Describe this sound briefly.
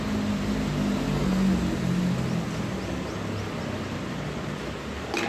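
Steady background hum like a running fan or air conditioner.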